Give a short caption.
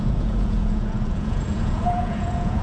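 Steady engine and tyre noise of a car being driven in town traffic, heard from inside the car.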